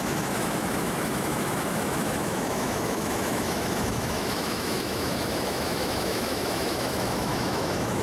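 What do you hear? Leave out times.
Flash-flood water rushing down a driveway as white water, a loud, steady rush with no let-up.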